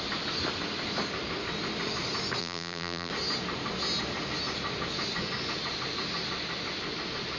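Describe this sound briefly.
Steady rushing, hissing outdoor noise.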